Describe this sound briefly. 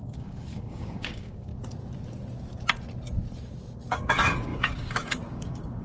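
Hard scrap items clinking and clanking as they are rummaged through and knocked together, in irregular bursts with a few louder clanks, over a steady low hum.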